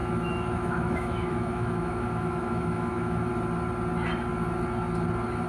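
Steady electrical or mechanical room hum, with a low tone that pulses on and off in a regular rhythm.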